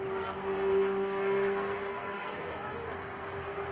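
Voices of players and onlookers calling out, loudest about a second in, over a steady droning hum.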